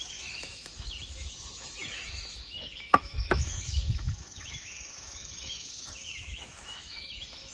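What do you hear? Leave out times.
Many birds chirping and singing steadily.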